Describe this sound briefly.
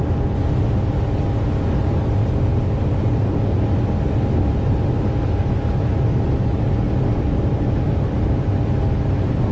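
Outboard-powered boat running at speed: a steady engine drone mixed with rushing wind and water.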